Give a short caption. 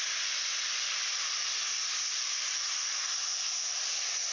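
LNER A1 Peppercorn steam locomotive 60163 Tornado letting off steam. A faint steady tone comes first.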